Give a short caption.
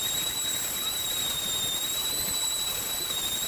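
Electric random orbital sander running with a steady high whine while sanding the face of an end-grain jarrah and karri cutting board.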